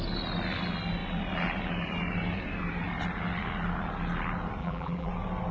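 Steady drone of a propeller aircraft's engine, with an eerie pitched tone sliding slowly downward over it.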